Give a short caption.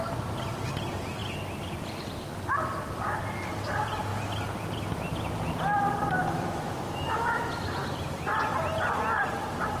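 A pack of deer hounds baying on a running deer, several voices overlapping in about five bouts of drawn-out bawling notes.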